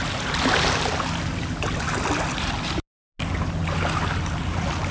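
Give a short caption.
Small lake waves lapping at the shore.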